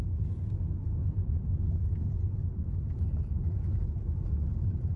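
Steady low rumble of a car driving on the road, heard from inside the cabin: engine and tyre noise.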